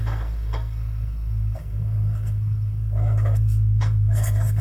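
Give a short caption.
The brush tip of a Tombow dual brush pen writing on notebook paper.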